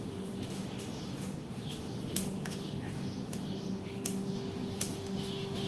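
Scissors snipping geranium stems while pruning: a handful of short, sharp snips spaced a second or more apart, over a steady low hum.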